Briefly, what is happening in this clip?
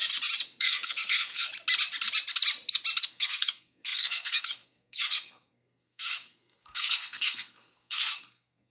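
Green-cheeked conure chicks giving harsh, hissy begging calls, one after another with short gaps, clamouring to be fed. The uploader takes such greedy begging as a sign of healthy chicks.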